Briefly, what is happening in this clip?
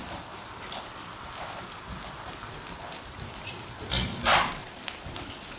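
Hoofbeats of a horse trotting on soft arena footing.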